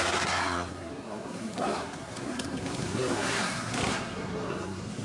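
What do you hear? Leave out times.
Many motorcycles riding past one after another in a procession, engines running and revving. Their pitch rises and falls as each bike goes by.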